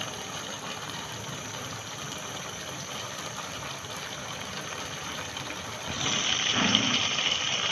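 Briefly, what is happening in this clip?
A pot of jollof rice and beans boiling on a gas burner, giving a steady hiss of bubbling and steam.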